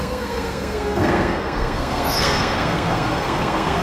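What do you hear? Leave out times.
Jungheinrich EFG 540k electric forklift's hydraulic pump motor whining steadily as the mast raises the forks, its pitch shifting a few times.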